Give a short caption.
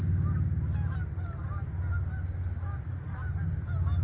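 A flock of geese flying over, honking many times in quick succession.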